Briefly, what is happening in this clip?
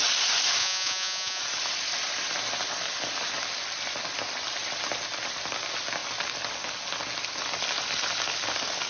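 Whole barracuda deep-frying in a wok of hot oil.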